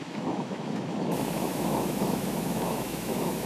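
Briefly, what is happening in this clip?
Wind buffeting the microphone on an outdoor course.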